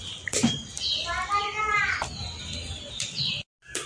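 A few sharp crackles from a wood fire burning in a clay chulha, heard faintly under a distant voice and bird chirps; the sound cuts out briefly near the end.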